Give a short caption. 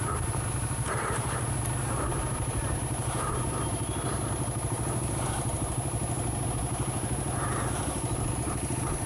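Honda CRF single-cylinder four-stroke dirt bike engine idling low and steady.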